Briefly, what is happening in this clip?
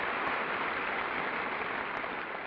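A large audience applauding.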